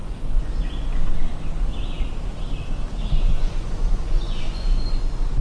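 A low, uneven rumble on the microphone, with small birds singing faintly in short phrases through the woods.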